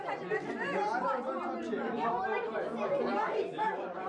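A group of people chattering, several voices talking over one another with no words standing out.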